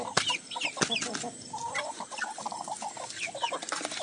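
Chickens clucking quietly, many short quick calls overlapping, with a couple of sharp clicks in the first second.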